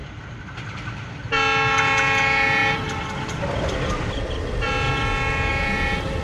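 A diesel locomotive's horn sounds two long blasts, each about a second and a half, over the steady rumble of the approaching train. The first blast is the louder.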